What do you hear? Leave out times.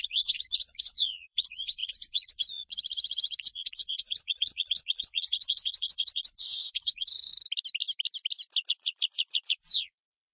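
European goldfinch singing.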